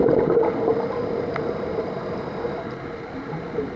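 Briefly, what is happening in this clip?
Muffled underwater sound heard from a diver's camera.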